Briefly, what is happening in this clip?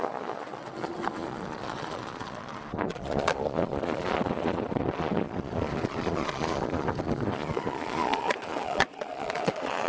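Skateboard wheels rolling over rough asphalt and concrete, a continuous gritty rumble scattered with board clacks and landing impacts.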